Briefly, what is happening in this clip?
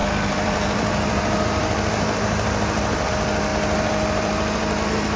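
A Michigan wheel loader's engine running as it drives.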